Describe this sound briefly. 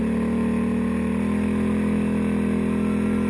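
ATV engine running under way on a quad fitted with snow tracks, a steady drone.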